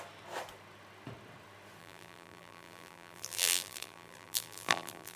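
Hands handling thin wood veneer sheets and blue painter's tape on a workbench while stitching the veneer seams: a few quiet rustles and scrapes, a brief low knock about a second in, a longer rasping tear of tape near four seconds and a sharp tick about four and a half seconds in.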